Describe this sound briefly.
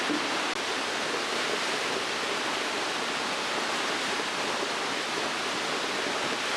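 Steady splashing, rushing water from a shallow tank crowded with hybrid magur catfish fry churning at the surface.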